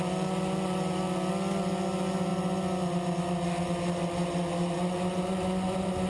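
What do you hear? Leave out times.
Blade 350 QX quadcopter's brushless motors and propellers buzzing steadily in flight, heard close up from on board. The pitch drifts slightly up and down as the throttle changes.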